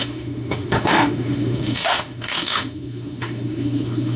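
Four short crinkling, clicking noises in the first three seconds as a container of kalkwasser powder is handled and opened, over the steady low hum of the aquarium's sump equipment.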